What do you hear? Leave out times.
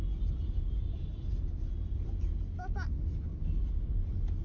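Steady low rumble of road and engine noise heard inside a car's cabin.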